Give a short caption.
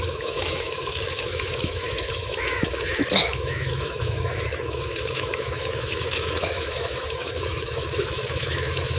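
Small knife cutting fresh coriander stems held in the hand over a metal bowl.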